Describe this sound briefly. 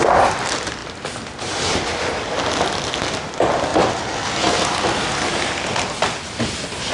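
Packaging being pulled off a boxed table saw: plastic wrap and cardboard rustling and crinkling, with irregular knocks and scrapes as the box and styrofoam end pieces are handled.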